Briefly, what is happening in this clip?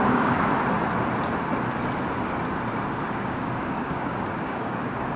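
City road traffic noise.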